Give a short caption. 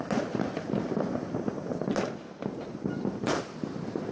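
Many fireworks going off at once: a dense, unbroken run of pops and bangs.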